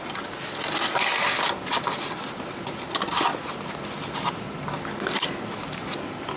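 Card being handled and the backing paper peeled off sticky tape on the corner tabs of a paper box card: faint rustling with a few crisp clicks, the sharpest about three and five seconds in.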